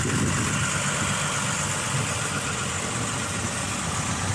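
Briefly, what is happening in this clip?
New Holland TM140 tractor's six-cylinder diesel engine idling steadily.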